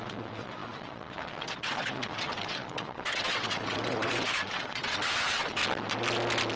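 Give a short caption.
Rally car engine under hard load, heard from inside the cabin.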